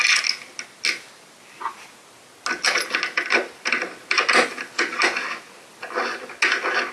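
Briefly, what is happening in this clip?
Small metal parts clicking and scraping as a nut is turned by hand onto the threaded shaft of an electric motor.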